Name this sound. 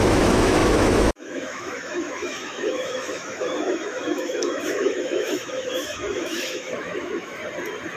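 room ambience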